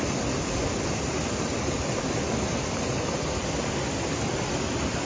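Waterfall and its stream rushing, a steady even hiss of falling water.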